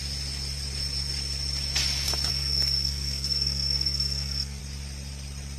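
An insect singing a steady, high-pitched whine that stops abruptly about three-quarters of the way through, with a few soft clicks about two seconds in.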